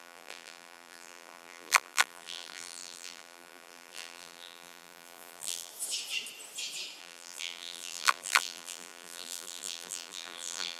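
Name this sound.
bird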